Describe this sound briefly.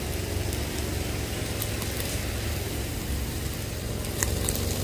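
Tomahawk steak sizzling over a fire.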